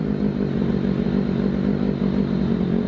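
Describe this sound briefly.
Modified two-valve drag motorcycle engine revved by hand on the throttle.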